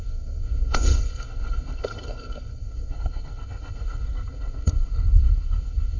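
A single loud gunshot about half a second in, a shot fired to simulate a hunt during gundog retrieve training, with a fainter sharp crack about four seconds later. A dog pants softly throughout, over a low rumble of wind on the microphone.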